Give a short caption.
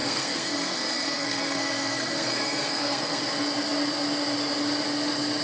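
Electric motor of a SilverCrest Minicer SFW 350 D3 350 W meat grinder, fitted with its tomato strainer attachment, starting up and running steadily with a constant hum and a high whine while pressing tomatoes into sauce.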